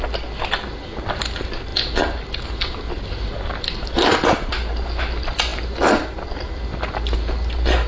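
A person eating wide flat noodles in spicy soup close to the microphone: wet chewing and lip smacks throughout, with a few louder slurps of noodles, the strongest about four and five and a half seconds in.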